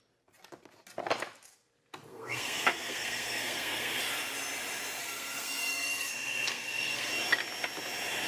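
A few knocks, then a SawStop table saw's motor starts about two seconds in, with a short rising whine up to speed. It runs steadily with a high blade whine while small wood blocks are pushed through for light trim cuts that take the crosscut fuzz off their edges, with a few sharp clicks along the way.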